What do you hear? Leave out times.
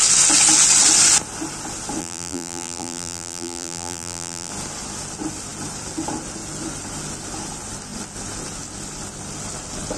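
Chopped onions sizzling loudly as they hit hot oil in a non-stick kadai.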